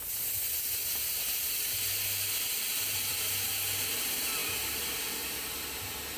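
A severely damaged lithium polymer pouch cell, just pierced with a hammer, venting as it reacts: a loud hiss that starts suddenly, is strongest for the first few seconds, then slowly eases off.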